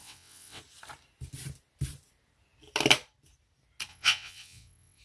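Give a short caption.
Paper rustling and rubbing as fingers press a planner sticker down and handle sticker sheets and pages. The sounds come in short, irregular scrapes.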